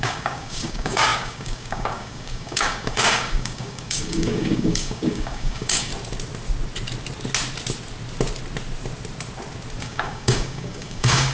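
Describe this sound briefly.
Wood fire crackling in an open wood stove, with irregular sharp pops and snaps, a few much louder than the rest. Softer knocking and rustling of split logs being shifted by hand.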